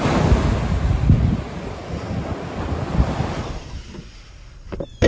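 Small waves washing onto a sandy beach, with wind buffeting the microphone. Near the end the surf gives way to a few sharp clicks and knocks.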